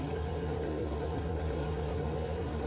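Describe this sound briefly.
Volvo excavator's diesel engine and hydraulics running steadily with a constant hum, heard from inside the operator's cab while the boom handles curbstones.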